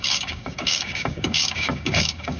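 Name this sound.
ratchet wrench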